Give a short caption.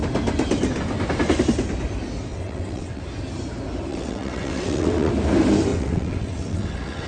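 Double-stack intermodal container well cars of a freight train rolling past close by: a loud, steady rumble of steel wheels on rail that swells and eases as each car goes by, with repeated clacking from the wheels.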